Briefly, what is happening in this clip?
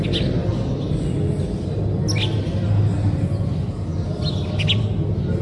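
Birds chirping.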